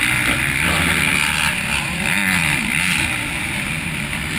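Motocross motorcycle engines on the track, revving up and down, with short surges just after two seconds and at about three seconds.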